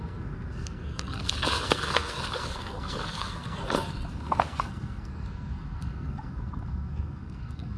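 A hooked channel catfish thrashing and splashing in shallow water, with a burst of splashing about one and a half seconds in and two short splashes a couple of seconds later.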